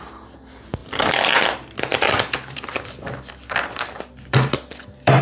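A tarot deck being shuffled by hand: a rapid rustling run of cards falling together about half a second in, the loudest part, followed by several short sharp slaps and taps of the cards.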